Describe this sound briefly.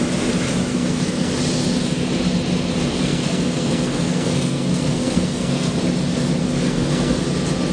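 Loud, steady machinery drone inside a tunnel boring machine: a constant low hum over a broad hiss.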